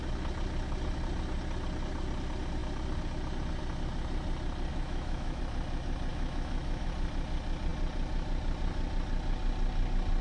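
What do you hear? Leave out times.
Volvo Penta inboard marine engine starting from cold.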